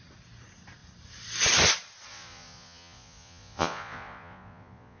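Firework rocket, its fuse lit by an electrically heated resistor, launching with one short loud whoosh about one and a half seconds in, followed about two seconds later by a single sharp bang as it bursts.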